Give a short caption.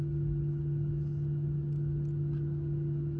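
Boeing 737-800 jet engines running at low taxi thrust, heard inside the cabin.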